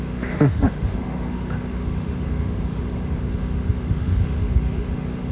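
A telehandler's diesel engine running steadily at idle, with a brief shout about half a second in.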